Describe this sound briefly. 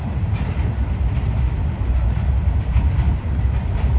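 Norfolk Southern mixed manifest freight train's cars rolling slowly past: a steady low rumble with occasional clacks from the wheels.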